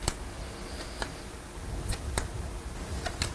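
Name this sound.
trading cards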